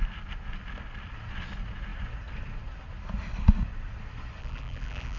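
UTV engine running with a steady low rumble as it drives over a rough dirt trail, with one sharp thump a little before three and a half seconds in.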